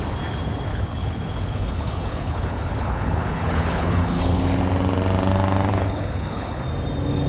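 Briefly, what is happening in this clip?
Intermodal freight train with auto racks rolling past: a steady low rumble of wheels on rail, with thin high squeals coming and going.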